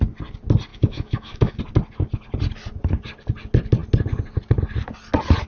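A stylus handwriting on a pen tablet or touch screen: a quick, irregular run of small taps and scratches as each stroke is drawn, stopping shortly before the end.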